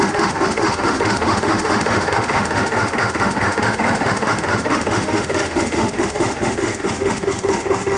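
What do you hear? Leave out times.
1951 John Deere R's two-cylinder diesel engine running steadily with an even, rapid beat.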